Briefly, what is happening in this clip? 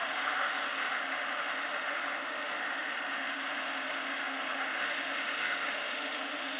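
Large-scale electric model helicopter (AS-350 Ecureuil, 2.5 m rotor) hovering low with a steady whine over the rotor's whoosh.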